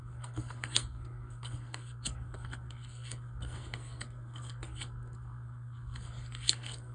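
Photocards being laid down and slid into place on a tabletop: scattered light clicks and taps, the sharpest about half a second in and near the end, over a steady low hum.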